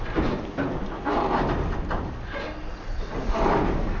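Loose metal pieces hanging off the end of a pier as a wave baffle, clanging and clunking irregularly as small waves knock them about, a loud metallic banging over a low rumble.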